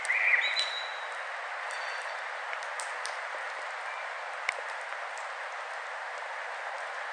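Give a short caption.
Campfire crackling: scattered sharp pops over a steady hiss.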